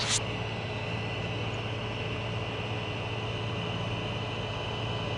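Steady whir of a Creality CR-10S 3D printer's cooling fans, with a constant high whine and a low hum. A short noise just after the start.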